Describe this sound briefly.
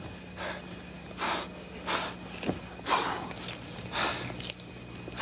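A man breathing hard, out of breath from dancing: about ten loud, wheezy breaths that come further apart as he slows down.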